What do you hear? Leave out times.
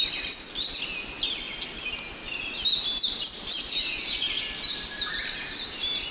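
A dense chorus of small birds calling: many overlapping, high-pitched chirps and quick down-sweeping notes, unbroken throughout, with a few fainter lower whistles now and then.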